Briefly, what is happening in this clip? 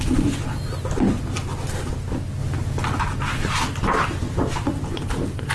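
Hardcover book being handled close to the microphone.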